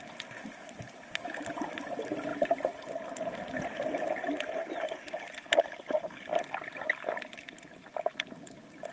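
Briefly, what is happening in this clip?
Water gurgling and sloshing around a camera held in the sea while snorkelling over a reef.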